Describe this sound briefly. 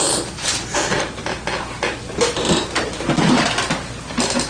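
Irregular clatter and knocks of small hard objects being handled and set down, with rustling between them and a few sharper knocks scattered through.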